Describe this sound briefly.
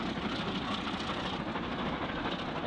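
Ex-LMS Jubilee Class three-cylinder 4-6-0 steam locomotive pulling away with a train of coaches.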